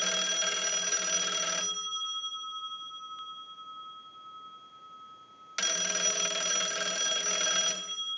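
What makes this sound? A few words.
telephone bell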